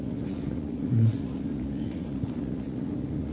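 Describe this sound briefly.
A steady machine hum holding one constant pitch over a low rumble.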